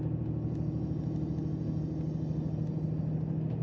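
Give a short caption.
Running noise inside a KiHa 281 series diesel express train: a steady engine hum and rumble on the rails.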